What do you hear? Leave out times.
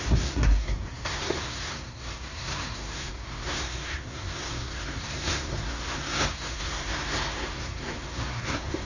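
Thin plastic bag crinkling and rustling as it is handled.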